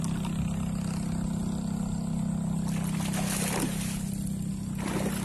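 Steady low drone of a small engine running, with two short rushes of noise about three and five seconds in.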